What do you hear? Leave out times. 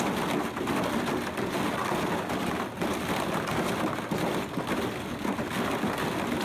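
Hollow plastic ball-pit balls clattering and rustling against each other and the plastic wading pool as a toddler churns them with his hands.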